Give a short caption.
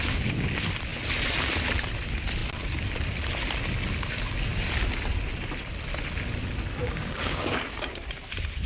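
Giant Reign enduro mountain bike being ridden down a dirt trail: continuous wind rumble on the helmet camera's microphone with tyre noise and rattles over bumps.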